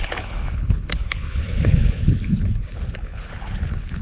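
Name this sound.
water pouring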